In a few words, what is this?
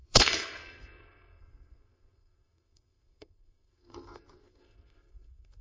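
rifle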